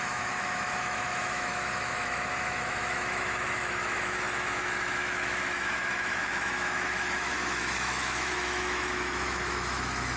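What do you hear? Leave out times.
Zetor 8441 tractor's diesel engine running steadily under load while pulling a single-furrow plough through the ground.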